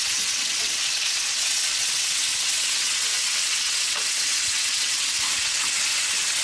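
Venison backstrap searing in hot oil in a cast-iron skillet: a steady sizzle, with light touches of metal tongs as the pieces are turned.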